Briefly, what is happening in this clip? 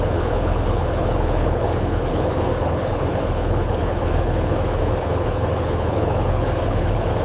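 Steady low drone of a ship's engines and machinery, with a constant hum held over it and no change in level.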